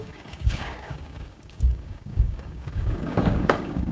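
A few faint, scattered low thumps and rustles, with a sharper short knock about three and a half seconds in: handling and movement noise while the streaming setup is being moved and settled.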